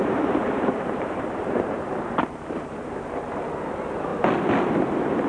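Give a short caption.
Aerial firework shells bursting overhead.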